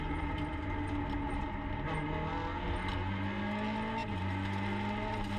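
Peugeot 208 R2 rally car's four-cylinder engine, heard from inside the stripped cabin, running hard at high revs on a special stage. The revs climb through the middle and drop just after four seconds.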